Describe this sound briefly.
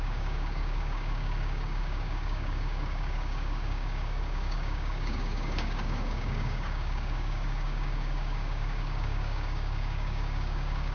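International 4900 truck engine running.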